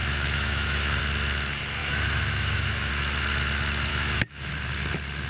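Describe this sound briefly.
Parajet V3 paramotor's two-stroke engine and propeller running steadily at power.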